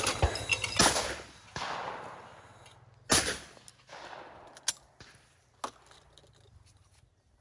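Over-and-under shotgun fired twice, a little over two seconds apart, at a pair of clay targets. A few faint clicks follow.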